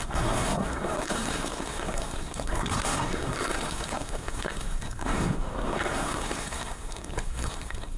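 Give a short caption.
Hands crushing and crumbling a bowl of broken-up gym chalk: a continuous soft crunching and crackling of compacted powder and chunks giving way between the fingers, with louder crunches now and then.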